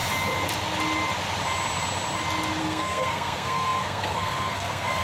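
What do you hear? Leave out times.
Concrete mixer truck running steadily at a pour.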